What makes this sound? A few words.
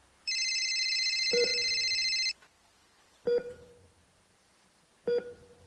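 telephone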